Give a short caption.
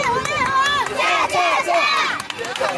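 Young children's voices shouting and chattering over one another.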